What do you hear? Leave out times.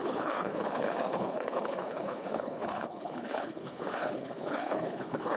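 Handling noise: a phone's microphone rubbing and scraping against a jacket while it is carried on the move, a dense, continuous rustle with many small knocks.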